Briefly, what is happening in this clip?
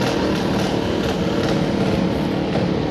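A car's engine passing close by.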